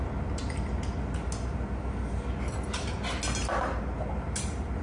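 Metal spoons and chopsticks clinking against bowls and dishes while eating, in scattered light clicks. The loudest is a ringing clink of metal on a metal bowl about three and a half seconds in. A steady low hum runs underneath.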